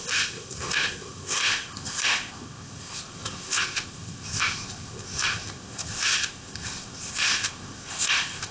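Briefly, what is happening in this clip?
Kitchen knife chopping banana stem into small cubes, the blade knocking down through the crisp stem onto a plastic cutting board about a dozen times at an uneven pace.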